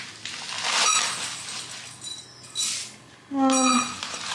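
A metal measuring cup clinks against a glass bowl, with the rustle of a paper bag as dry rolled oats are poured out. A louder, brief pitched sound comes near the end.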